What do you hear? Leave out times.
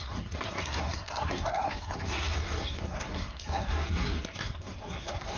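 A litter of Australian Shepherd puppies eating their first meal from a stainless steel feeding dish: wet lapping and smacking throughout.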